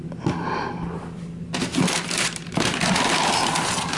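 Tissue wrapping paper crinkling and rustling as a sneaker is pulled about in its shoebox. After a faint click it is quiet for about a second and a half, then it turns into a dense crackle of paper handling that runs to the end.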